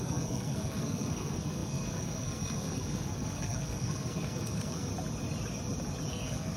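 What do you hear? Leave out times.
Jacuzzi pool jets churning and bubbling the water.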